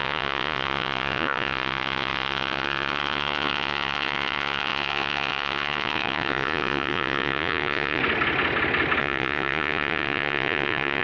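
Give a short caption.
Massey Ferguson 385 tractor's diesel engine running steadily while hitched behind a loaded trolley bogged in sand.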